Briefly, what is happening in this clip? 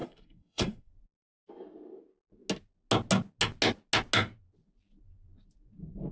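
Small neodymium magnet balls clicking sharply against one another as blocks of them are handled and snapped together, in quick runs of several clicks with short pauses between, and quieter rubbing between the runs.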